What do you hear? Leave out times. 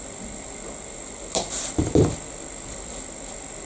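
Soft taps and thumps of an acrylic stamp block being dabbed on an ink pad and pressed onto paper, a few at a time with quiet gaps between. Stamping off onto scrap paper lightens the ink before the stamp goes onto the card.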